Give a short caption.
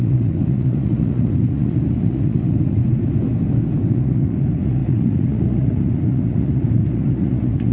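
Steady low rumble inside the cabin of an Airbus airliner in flight: jet engine and airflow noise heard from a window seat.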